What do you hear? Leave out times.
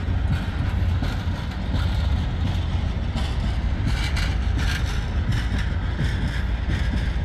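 A passenger train's cars rolling slowly past on the rails: a steady low rumble of wheels on track.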